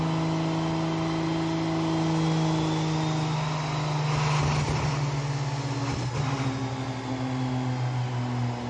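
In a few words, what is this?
diesel engine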